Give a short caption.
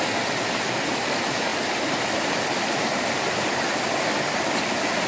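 Shallow rocky river rushing over stones in small white-water rapids, a steady even rush of water.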